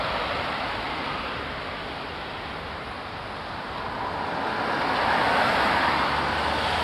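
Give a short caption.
Road traffic passing on a busy road, with vehicles going by one after another, each swelling and fading.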